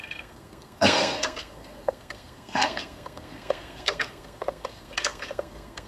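Handling noises from brake bleeding: a short squeak at the start, two brief rustling bursts, and a scatter of small clicks from the plastic catch bottle and its tube on the brake caliper's bleed nipple.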